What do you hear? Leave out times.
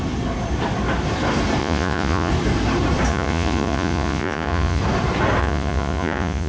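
Camshaft-controlled electric train running on the track: a steady rumble with wheels clattering over rail joints.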